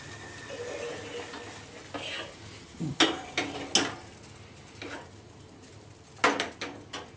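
Boiling water poured from a steel saucepan into a hot pan of roasted semolina and vegetables, hissing as it goes in. This is followed by several sharp clinks and knocks of a metal spatula and the pot against the pan and the gas stove grate.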